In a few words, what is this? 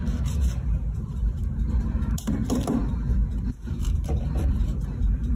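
room tone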